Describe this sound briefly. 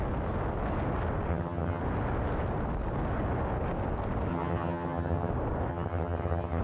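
Loud, steady wind buffeting the microphone while windfoiling on open water.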